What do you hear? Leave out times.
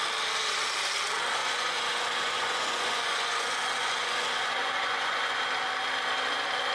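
Wood lathe running with a steady hum while a hand-held chisel scrapes and cuts the spinning wooden sofa leg with a rough rasping sound. The hum dips briefly in pitch a few times.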